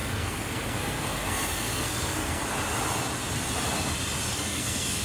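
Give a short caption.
Intermodal freight train cars carrying semi-trailers rolling past on curved track: a steady rumble of steel wheels on rail, with a high wheel squeal coming and going.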